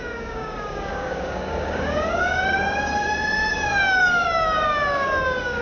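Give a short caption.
A siren winding up and down.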